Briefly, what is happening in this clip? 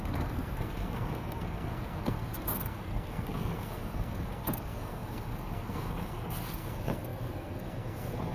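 Steady engine and road rumble heard inside a small truck driving on snow-covered streets, with scattered light clicks and rattles.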